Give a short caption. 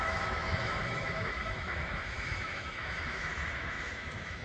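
Jet engines of a British Airways Airbus A320 running as the airliner moves along the runway for takeoff.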